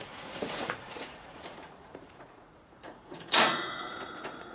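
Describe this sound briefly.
Light knocks and handling noises on a Mr. Heater Big Buddy propane space heater as it is being started.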